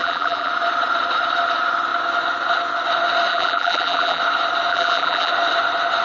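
Motorcycle engine running steadily at cruising speed, mixed with wind and road noise, a constant drone that grows slightly louder toward the end.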